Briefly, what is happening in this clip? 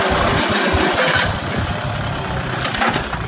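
Kubota M6040SU tractor's diesel engine running under load as it pulls a disc plow through dry field soil.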